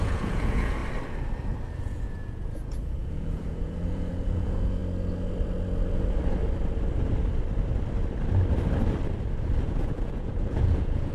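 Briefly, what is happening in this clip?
Honda PCX scooter cruising on a highway, its single-cylinder engine running steadily under wind and road noise on the rider's microphone.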